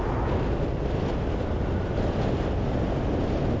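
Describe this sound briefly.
A car driving: a steady, low rumble of road and engine noise, with wind on the microphone.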